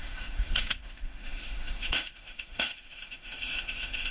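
Shotgun fired three times at a passing flock of snow geese: a shot about a second in, then two more close together about two and three seconds in. The flock's honking goes on underneath.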